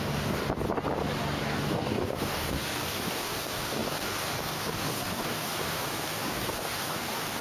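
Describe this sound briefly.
Motorboat running at speed, with its engine hum under wind buffeting the microphone.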